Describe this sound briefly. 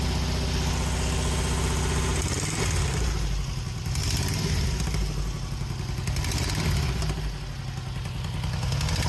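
Newly built 1680 cc dual-port air-cooled VW flat-four running steadily at break-in, heard close up beneath the car, with a big exhaust leak the owner cannot pinpoint.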